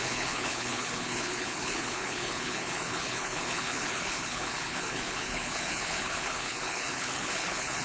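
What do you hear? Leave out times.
Countertop blender running steadily, its motor puréeing a thick walnut sauce (nogada).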